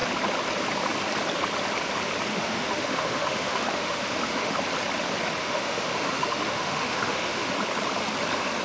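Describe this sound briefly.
Mountain river flowing steadily, a continuous rushing of water with no breaks.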